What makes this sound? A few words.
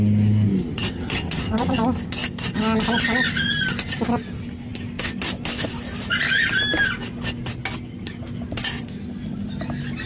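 wok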